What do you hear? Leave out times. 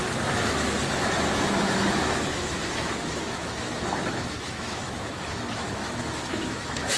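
Tanker truck rolling past, its engine and tyres making a steady, loud noise.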